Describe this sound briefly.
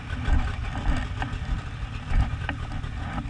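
Ski-Doo 600 RS snowmobile's two-stroke twin engine running at low throttle over rough ground with a few sharp thumps.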